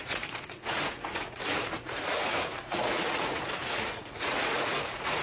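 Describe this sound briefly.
Hand-wrapping ornaments.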